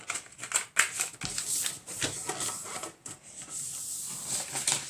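A sheet of paper being folded and handled on a wooden tabletop: rustling and crinkling broken by a run of short sharp clicks and taps as the paper is moved and creased.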